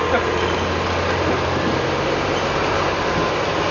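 Bus under way, heard from inside the passenger saloon: its engine gives a steady low drone under continuous road noise.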